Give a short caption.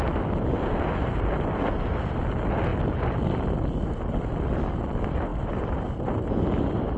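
Wind buffeting the microphone: a loud, steady, deep rumble with no breaks.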